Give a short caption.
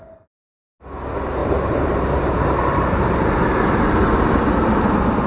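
A passing train fades out and cuts off.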